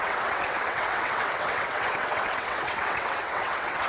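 Lecture-hall audience applauding, a steady patter of many hands clapping that eases slightly near the end.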